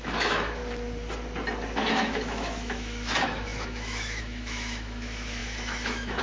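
Hitachi EX200 long-arm excavator's diesel engine running steadily, with a steady hum and a higher steady tone, while its slotted skeleton bucket scrapes through grass and mud, giving several short scraping, crunching rustles.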